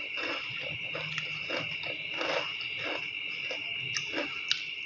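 Someone eating fried rice with her hands: chewing and soft wet mouth and handling sounds, irregular at about two or three a second, with a couple of sharp clicks near the end. A steady high-pitched trill runs underneath.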